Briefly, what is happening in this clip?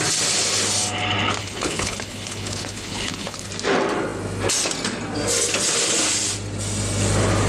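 Pouch packing machine running: the electromagnetic vibratory feeders of its two-head weigher hum steadily.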